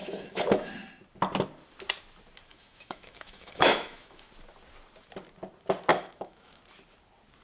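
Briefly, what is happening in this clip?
Steel fittings being seated and tightened by hand on a pressure chamber's end port: a run of metal clicks, knocks and scrapes, some with a short metallic ring.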